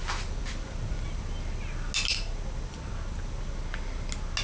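Metal spoon clinking against a small glass bowl while scooping out a thick sauce: a sharp double clink about two seconds in and a few lighter clinks near the end.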